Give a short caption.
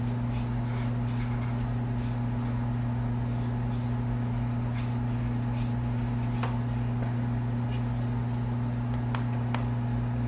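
Steady low hum.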